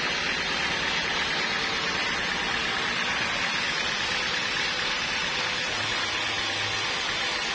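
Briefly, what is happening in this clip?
Band sawmill blade sawing lengthwise through a bayur (wadang) log: a steady hiss of cutting over the running machine, unbroken throughout.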